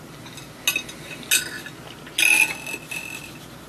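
Metal fork clinking against a ceramic plate three times, the third strike leaving a short ringing tone.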